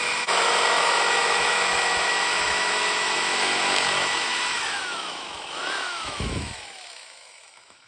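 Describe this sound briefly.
Corded jigsaw cutting an opening in a plastic panel.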